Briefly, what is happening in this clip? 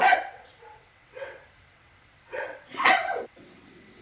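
Dog barking.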